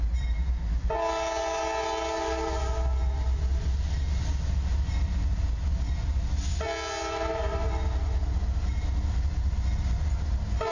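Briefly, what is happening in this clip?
Air horn of a CSX CW44AC (GE AC4400CW) diesel locomotive sounding the grade-crossing signal as the train nears the road.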